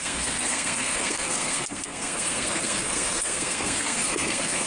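Steady rain falling as an even hiss, with a couple of sharp clicks about two seconds in.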